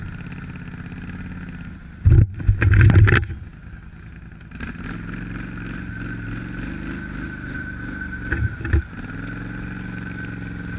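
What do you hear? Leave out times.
ATV engine running under way with a steady whine.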